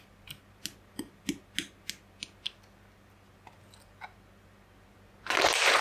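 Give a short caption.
Slime being handled.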